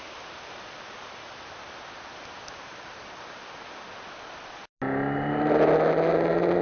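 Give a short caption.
A creek running over rocks makes a steady rushing hiss.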